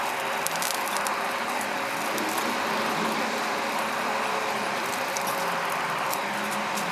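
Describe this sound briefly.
Steady rushing air noise with a faint hum, like a blower feeding a small charcoal melting furnace.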